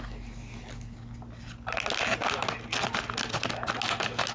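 A crinkly metallized plastic snack bag of Pringles sour cream and onion chips being torn open and crinkled by hand. After about two seconds of quiet, a fast run of sharp crackles and rips starts and carries on to the end.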